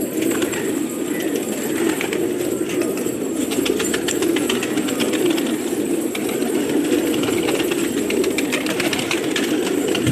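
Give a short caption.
A flock of domestic gola pigeons cooing together, a dense, steady low murmur of overlapping coos.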